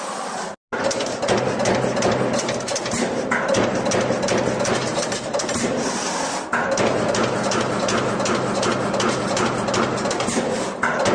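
Mechanical CNC turret punch press punching thin stainless steel sheet at high speed: a rapid, even run of sharp punching strokes over a steady machine hum, with a brief break about a second in.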